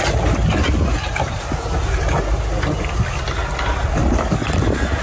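Jeep Wrangler's engine running at low revs under load as it crawls over rocks, with the tyres crunching on rock and several short knocks along the way.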